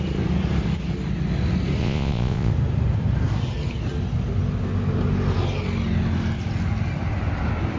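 Road traffic: a steady engine hum from motorbikes and cars, with vehicles passing by every few seconds.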